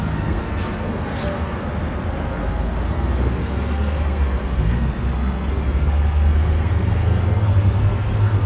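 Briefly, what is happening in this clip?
Steady city road traffic noise.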